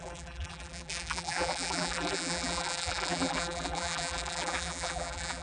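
Cold seawater splashing and sloshing as a person runs into it and starts swimming. It is loudest for about two seconds, roughly two seconds in, when he plunges in, then turns to lighter splashing from the swimming strokes.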